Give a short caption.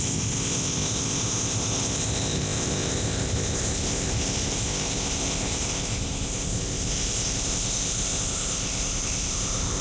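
Pressure washer spraying water up through a wheeled undercarriage cleaner's nozzles: a steady hiss of spray over the machine's running drone.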